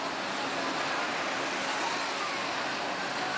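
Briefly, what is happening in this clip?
Busy city street ambience: a steady wash of traffic noise with scattered voices of passers-by.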